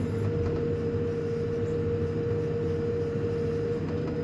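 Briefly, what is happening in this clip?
Hidromek HMK 102S backhoe loader running steadily while the backhoe arm digs, heard from inside the cab.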